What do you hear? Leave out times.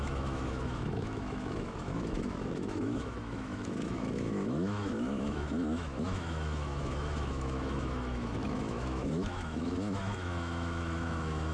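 Two-stroke 125 cc single engine of a 2020 Yamaha YZ125X dirt bike revving up and dropping back again and again in short pulls as the throttle is opened and closed.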